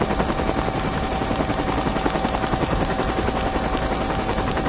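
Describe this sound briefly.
Bell 212 helicopter heard from inside the cabin: a steady, rapid chop from the main rotor over a high turbine whine.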